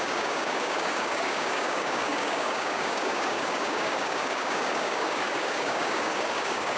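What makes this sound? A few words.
river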